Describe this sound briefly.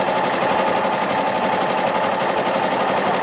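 Machinery running steadily.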